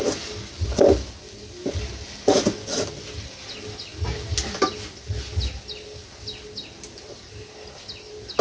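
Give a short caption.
Long steel spoon scraping and knocking against an aluminium pot as thick semolina upma is stirred, in irregular strokes.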